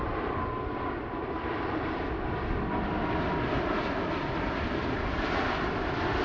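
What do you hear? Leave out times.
Airbus A340-600 on final approach with its four Rolls-Royce Trent 556 turbofans at approach power, flying past: a steady jet rumble and rush that grows louder.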